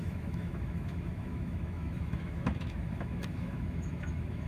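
Steady low rumble inside an Airbus A380 cabin while the plane is on the ground before take-off, with a few faint clicks.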